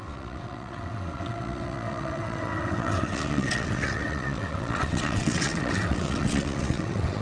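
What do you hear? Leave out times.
An Oslo tram passing close by on street track.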